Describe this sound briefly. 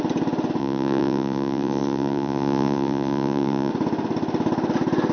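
Small engine driving a sugarcane juicer's crushing rollers, running steadily with a rapid pulsing note while a cane stalk is fed through.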